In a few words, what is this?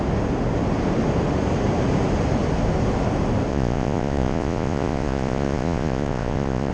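ocean waves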